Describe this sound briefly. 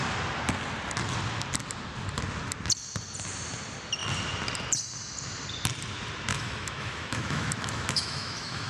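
A basketball bouncing on a hardwood gym floor during one-on-one play, with repeated sharp impacts and short high-pitched sneaker squeaks. The sound breaks off abruptly in a few places.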